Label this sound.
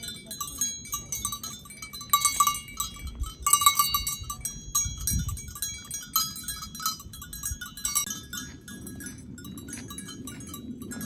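livestock bell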